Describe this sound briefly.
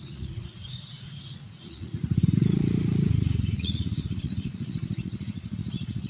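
Small birds chirping on and off.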